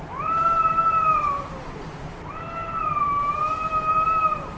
Sound effects > Animals
Cat chorus recorded by an overnight drop rig in Aroumd, Morocco. The equipment used was a pair of Primo EM272s into a Zoom F3. Recorded early morning 13th May, 2025. The sound of a nearby river (Oued Rheraya) is also heard (this is not machine hiss). The brief performance is brought to an abrupt end when someone opens a creaking door.